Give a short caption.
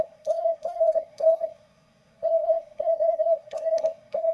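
Morse code sent by hand on a Vibroplex semi-automatic 'bug' key, heard as a steady mid-pitched CW beep keyed into dits and dahs.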